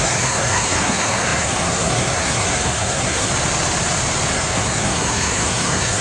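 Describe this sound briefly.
Fire engine's engine running steadily at pumping speed, driving its fire pump to send water into a 4-inch supply hose.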